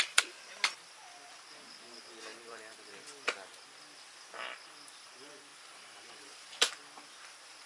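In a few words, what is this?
knife chopping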